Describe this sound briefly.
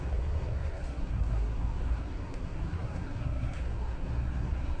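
Diesel engine of a VDL SB200 single-deck bus with a Wright Pulsar 2 body driving along, heard from inside the passenger saloon.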